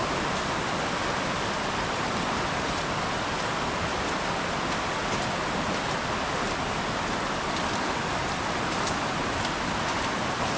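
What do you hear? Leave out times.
A fast-flowing river in spate.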